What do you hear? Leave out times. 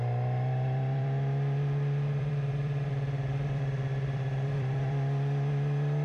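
Motorcycle engine running under way, its pitch rising and falling with speed.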